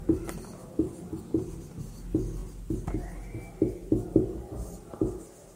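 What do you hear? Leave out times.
Marker pen writing on a whiteboard: a faint run of short, irregular strokes and taps as letters are written.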